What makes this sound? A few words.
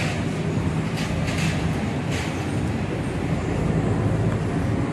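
metal part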